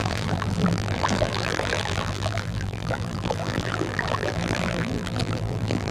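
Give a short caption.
Small sea waves lapping and washing over a pebble shore.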